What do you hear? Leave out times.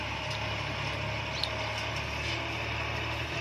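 Farm tractor's engine running steadily at a low hum while it works the dirt, with a few faint clicks over it.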